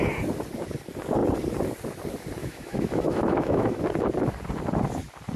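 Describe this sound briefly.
Skis scraping over packed piste snow while skiing downhill, with wind rushing on the microphone; the noise swells and fades in uneven waves.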